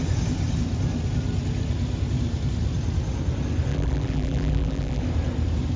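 Cammed 5.3-litre LM7 V8 idling steadily through long-tube headers, an X-pipe and Magnaflow mufflers, a deep, even exhaust rumble with no revving.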